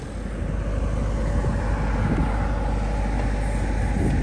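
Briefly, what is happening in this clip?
Wind buffeting the microphone.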